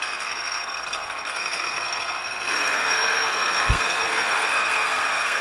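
Small metal lathe turning bar stock on a light finishing pass of about 50 thousandths: a steady spindle whine under the noise of the cut, which grows louder about two and a half seconds in. A single low thump a little past the middle.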